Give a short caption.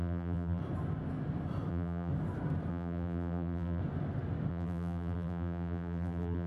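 Steady road and tyre noise with engine drone, heard inside a car's cabin while it cruises at highway speed.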